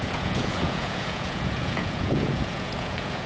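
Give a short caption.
Steady wind on the microphone over a low engine rumble from the departing cruise ship.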